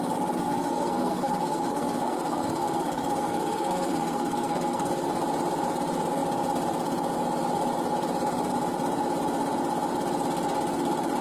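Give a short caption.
Home-movie film projector running steadily: a mechanical whirr with several fixed tones and a fast, even rattle from the film transport.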